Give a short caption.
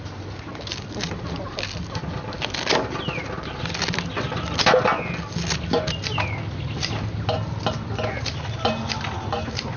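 Scissors snipping pandan leaves, scattered sharp clicks as the cut pieces drop into an aluminium bowl, with chickens clucking and short bird chirps in the background.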